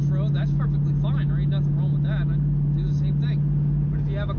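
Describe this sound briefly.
Steady low drone of a car's engine and road noise inside the cabin while driving, with a man talking over it.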